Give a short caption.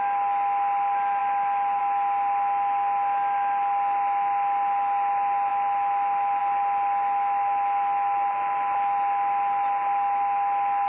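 Kenwood HF transceiver's receiver on the 20 m band giving out a hiss of band noise.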